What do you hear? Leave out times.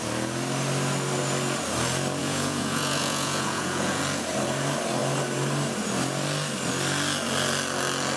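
Kawasaki Brute Force ATV engine revving up and down repeatedly as it drives through a creek, with water splashing from the tyres.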